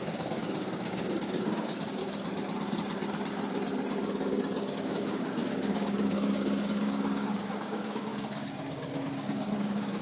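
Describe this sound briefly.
Briggs & Stratton 500 series 158cc single-cylinder push-mower engine running steadily.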